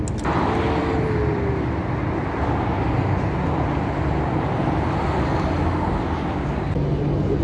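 Steady road traffic noise, an even rush of passing vehicles that starts abruptly under half a second in and holds at a constant level.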